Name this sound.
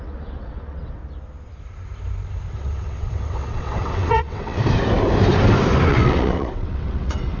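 diesel train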